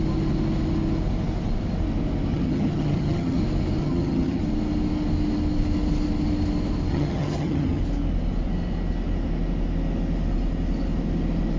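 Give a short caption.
Inside an Alexander Dennis Enviro 200 MMC single-deck bus under way: steady engine and road rumble with a humming tone that comes and goes and a faint high whine that rises and falls.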